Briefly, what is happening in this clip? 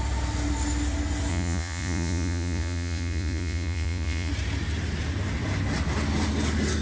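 Canadian National freight train's diesel locomotives approaching and passing, sounding a multi-note air horn.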